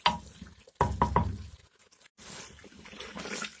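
A spoon knocking and scraping against an aluminium pot while minced meat is stirred and fried in oil: a single knock near the start, then a quick cluster of three or four knocks about a second in.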